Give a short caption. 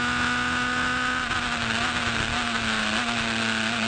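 Race car engine heard from the cockpit at full racing speed.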